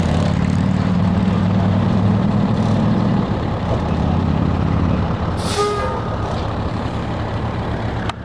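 Dump truck engine running steadily while it pulls the mobile stage trailer into position, easing off after about five seconds. A short hissing burst with a brief tone comes near six seconds in.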